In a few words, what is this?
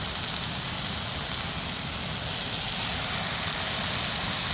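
frying fish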